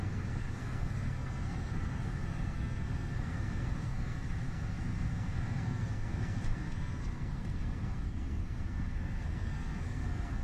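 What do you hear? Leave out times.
Vehicle driving on a snow-covered road, a steady low engine and tyre rumble heard from inside the cab.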